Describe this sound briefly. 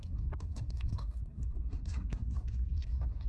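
Rabbit biting and chewing soft fruit close to the microphone: a quick run of small crunches and clicks over a low rumble.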